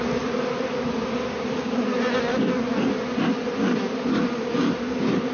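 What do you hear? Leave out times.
Steady buzzing of many honey bees flying around an opened hive.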